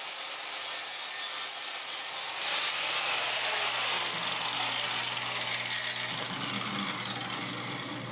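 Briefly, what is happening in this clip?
Handheld angle grinder grinding paint off a piece of sheet metal: a continuous harsh grinding noise over the motor's steady whine.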